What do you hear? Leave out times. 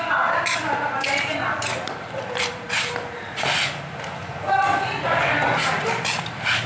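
Rustling, flapping and soft irregular knocks of a large carpet being spread out and straightened on a concrete floor.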